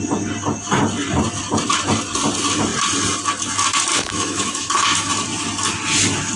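Steel float scraping and spreading wet thinset cement mix across a ceiling: a run of irregular scrapes with light metallic clinks, and a louder stroke about five seconds in.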